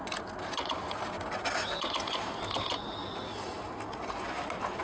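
EPP foam pieces of an RC plane's fuselage creaking and squeaking as they are pressed and fitted together by hand, with scattered small clicks.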